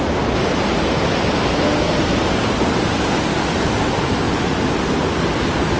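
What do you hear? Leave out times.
Niagara Falls: heavy water pouring, a loud, steady rush that never lets up.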